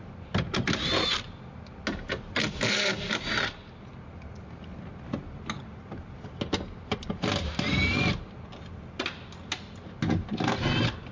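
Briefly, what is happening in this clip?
Cordless drill-driver running in about five short bursts, its motor whine rising as it spins up, backing out screws that hold a van's sliding-door inner panel on.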